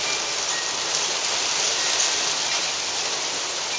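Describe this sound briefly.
Steady rain, an even hiss with a few faint taps.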